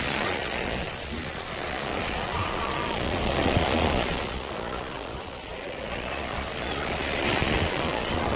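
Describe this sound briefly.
Small waves breaking and washing up a sandy shore.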